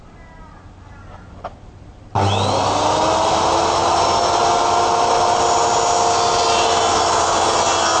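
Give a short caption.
A few light clicks.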